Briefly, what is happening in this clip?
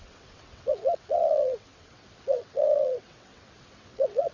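Spotted dove cooing.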